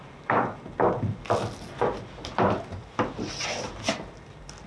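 Footsteps of shoes on a hollow wooden stage deck, about two steps a second, six in a row, then a knock on a wooden bench about four seconds in as someone sits down.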